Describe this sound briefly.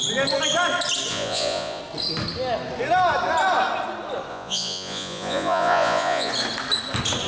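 A basketball bouncing on a hardwood gym floor during play, with players' voices calling out over it throughout.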